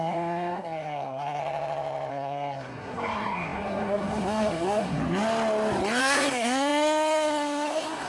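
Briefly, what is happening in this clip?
Historic rally cars, a Fiat 131 Abarth and air-cooled Porsche 911s, driven hard one after another through tight bends. Their engines rev up and fall back through gear changes, and the tyres squeal as the cars slide.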